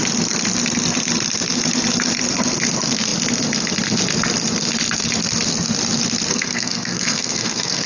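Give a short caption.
Jet of water from a small 12-volt DC brew pump spattering onto pavement: a steady, crackling patter like rain.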